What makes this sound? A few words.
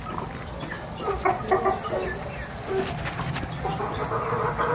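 chicken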